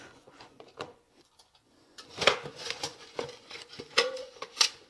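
Scattered light clicks and metallic clinks of screws and Instant Pot base parts being handled with a screwdriver while the base ring is removed.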